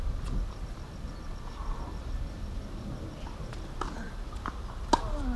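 Tennis rally: a few sharp pops of the ball off rackets and the hard court, the loudest a little past halfway as the near player strikes a forehand, over a low steady rumble.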